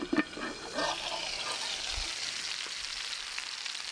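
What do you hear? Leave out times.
Steak frying in oil in a pan on a wood-burning stove.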